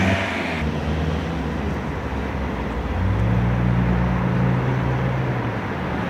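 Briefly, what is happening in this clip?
Street traffic.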